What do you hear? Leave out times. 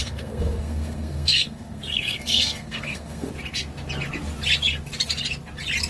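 A flock of budgerigars chirping and warbling together in a steady, busy chatter of short, quick calls with frequent sharp clicks.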